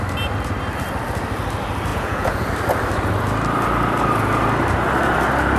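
Bajaj Pulsar N160's single-cylinder engine running as the motorcycle pulls out onto the road and gathers speed, getting slowly louder, with the sound of surrounding traffic.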